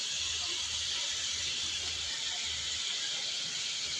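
Steady sizzle of chopped giant clam meat and aromatics frying in hot oil in a wok.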